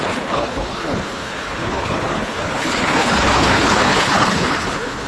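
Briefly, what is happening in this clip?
Small waves breaking and washing up a sandy beach.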